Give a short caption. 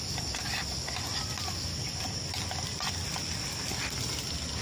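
Meat frying in a small camp pan: a steady sizzle with scattered sharp clicks of a utensil stirring against the metal.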